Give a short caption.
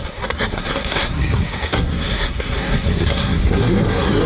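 Wind buffeting a helmet-mounted camera microphone during a fast mountain bike descent, with tyres and bike clattering over rough trail.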